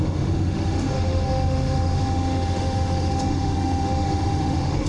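Diesel engine and hydraulics of a Multidocker log-handling machine running steadily under load while its grapple lowers a bundle of logs onto a timber trailer, a deep low rumble with a thin steady whine that stops just before the end.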